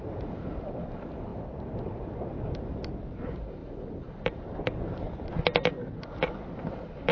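Skis sliding and scraping over soft, rough spring snow, with wind on a helmet-mounted microphone. Sharp clicks and clacks come in the second half, in a cluster about five and a half seconds in and again near the end.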